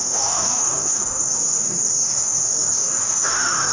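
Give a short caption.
Cicadas droning steadily and shrilly in the summer trees.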